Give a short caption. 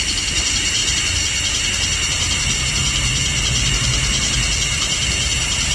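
Brass HOn3 Shay model locomotive by Nakamura Seimitsu running on track, its Namiki coreless motor and geared drive giving a steady, high-pitched whir over a low rolling rumble.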